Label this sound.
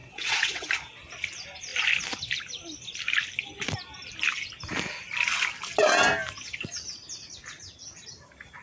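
pouring water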